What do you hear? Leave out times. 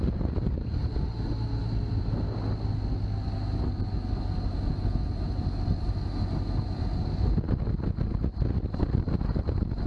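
Wind buffeting the microphone of a camera on a BMW R1200GS at road speed, with the motorcycle's engine running underneath.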